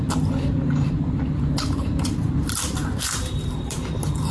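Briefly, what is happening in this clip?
Close-miked chewing and crunching of a crisp papad with rice, with sharp crackles scattered irregularly.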